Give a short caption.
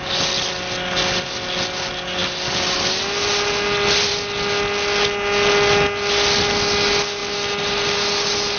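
A radio-controlled model aircraft's motor heard from on board.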